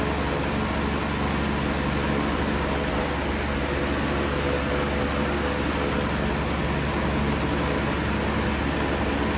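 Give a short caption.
Electric fan running: a steady whir with a low hum underneath.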